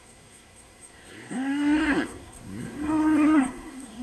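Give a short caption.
Steers mooing: four calls in quick succession, each rising and falling in pitch.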